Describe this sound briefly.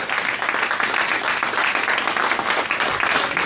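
Audience applauding.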